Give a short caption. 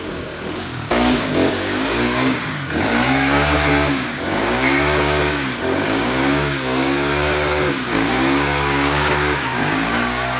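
Motorcycle engine revved hard during a burnout, the rear tyre spinning and smoking.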